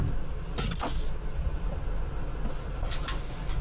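Light knocks and clicks of a 3D-printed plastic hydrofoil wing piece being handled and lifted out of the printer: a sharp knock at the very start, a short cluster of clicks about a second in, and faint ticks near three seconds.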